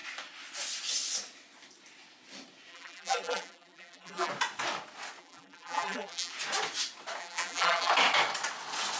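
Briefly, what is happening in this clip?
Belongings being handled and packed into a suitcase: scattered light knocks, clatter and rustling.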